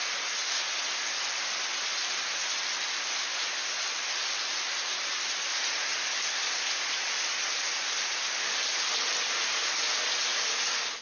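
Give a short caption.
Heavy rain pouring steadily on wet tiles and ground, a dense even hiss.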